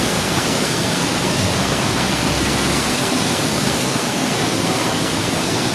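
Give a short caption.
A steady, even hiss with no distinct calls or knocks in it.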